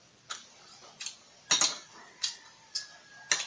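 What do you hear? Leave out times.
Close-miked eating: a metal spoon and fork clicking and scraping against a bowl, with chewing and mouth sounds in between, as a string of sharp, irregular clicks.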